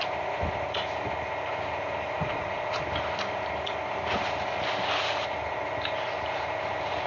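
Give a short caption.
Eating sounds: scattered soft clicks and smacks of chewing and fingers picking at food.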